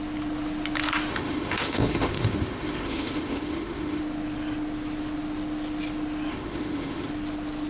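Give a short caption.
Jute twine being handled and pressed along the edge of a cardboard frame.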